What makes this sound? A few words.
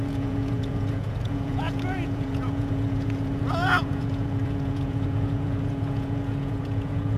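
military vehicle engine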